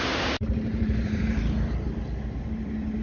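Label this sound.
vehicle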